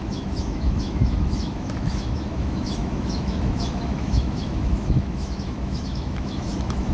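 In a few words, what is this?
engine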